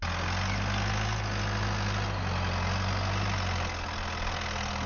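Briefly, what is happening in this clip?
Telehandler engine running hard under load, its speed stepping up and down as it lifts hay bales.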